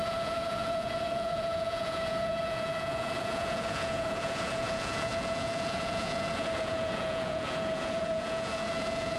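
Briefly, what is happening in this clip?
iFlight Chimera7 FPV quadcopter's motors and propellers giving a steady high whine that holds one pitch at an even throttle, over a constant rushing noise.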